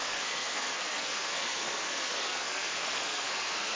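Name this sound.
static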